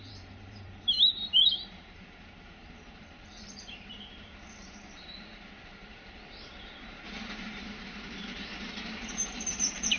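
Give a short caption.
A steam locomotive hauling a train of carriages approaches.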